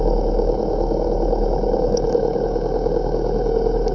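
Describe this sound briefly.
Motorcycle running at low town speed, heard from a camera mounted on the bike: a steady engine and wind noise, with scattered faint ticks.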